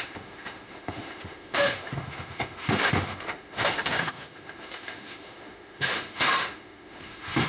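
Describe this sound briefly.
Plastic housing of an HP LaserJet 1213 printer being taken apart by hand: irregular sharp clicks, snaps and knocks as covers and panels are lifted and handled.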